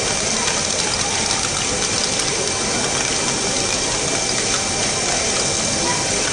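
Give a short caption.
Many LEGO Great Ball Contraption modules running at once: a dense, steady clatter of plastic Technic gears and lifting mechanisms with small plastic balls rattling through them, over a steady high whine.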